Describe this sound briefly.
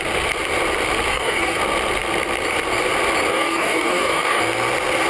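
Onboard sound of an HPI Mini Trophy RC truck with a VXL-3s brushless system driving fast over rough asphalt: motor and gear whine under a loud rush of tyre and wind noise.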